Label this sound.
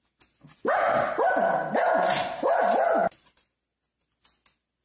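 dog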